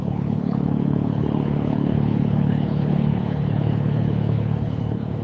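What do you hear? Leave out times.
Engine of a passing motor vehicle.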